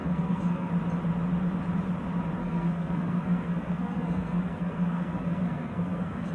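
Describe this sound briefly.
Interior running noise of a Sapporo Municipal Subway 8000-series rubber-tyred train car: a steady low drone with a thin high whine held at one pitch, the train running between stations at constant speed.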